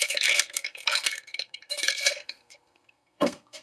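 Ice being stirred with a spoon in a stainless steel shaker tin: rapid clinking of ice against metal with the tin ringing, chilling and diluting the gin, lemon juice and sugar. The stirring stops about two and a half seconds in, followed by a couple of light knocks near the end.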